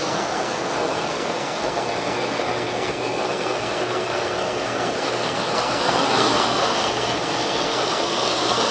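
Wet/dry shop vacuum running, its hose nozzle sucking standing water up off the bottom of a shallow tray in a steady rush of air and water. It gets a little louder from about five and a half seconds in, as the nozzle is pressed down onto the bottom.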